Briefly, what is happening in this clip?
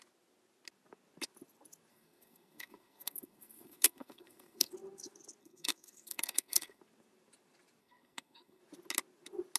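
Handling of a small wooden speaker box and a little speaker driver.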